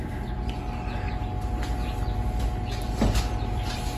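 Steady low room hum with faint high chirps, a click right at the start and a brief louder sound a little after three seconds.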